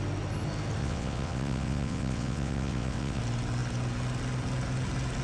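Hawker Hurricane's Rolls-Royce Merlin V12 engine running steadily at low power on the ground, heard from inside the cockpit. A higher steady tone joins the low engine note about one and a half seconds in.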